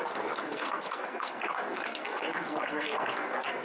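Audience applauding: many hands clapping irregularly, with some voices mixed in.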